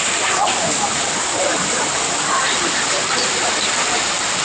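Steady rain falling, an even hiss throughout, with a few faint distant shouts from people playing in it.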